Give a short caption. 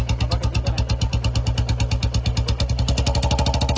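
Royal Enfield Bullet 350's 349 cc single-cylinder J-series engine running under way through a short-bottle 'Mini Punjab' aftermarket silencer.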